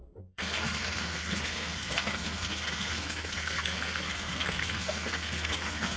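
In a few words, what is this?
water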